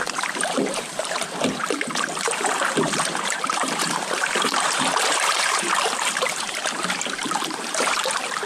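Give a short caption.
Small waves lapping and light wind on the microphone, with many small scattered clicks and knocks.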